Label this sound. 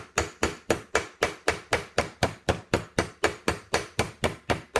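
hammer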